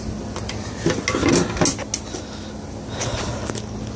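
Light clinks and knocks of a circuit board and metal parts being handled, several about a second or two in, with a few fainter ticks near the end.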